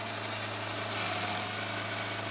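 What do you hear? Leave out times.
A machine's engine running steadily at a constant speed.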